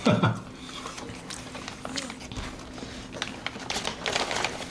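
Close-miked hand-eating sounds: fingers picking at nasi lemak rice on banana leaves and paper wrappers, making small clicks and crinkles with mouth sounds of chewing, busier in the second half. There is one short, sharp sound just after the start.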